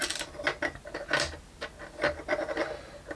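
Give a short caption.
Small 3D-printed PLA plastic parts clicking, tapping and rubbing as they are handled and the freshly glued pivot joint is worked to check it still moves.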